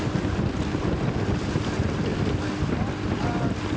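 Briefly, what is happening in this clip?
A boat's motor runs with a steady hum, under heavy wind buffeting the microphone and choppy river water splashing.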